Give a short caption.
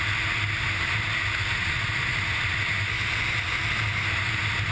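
Snowmobile running flat out at high speed: a steady engine drone that holds its pitch, with a constant rush of wind and track noise over it.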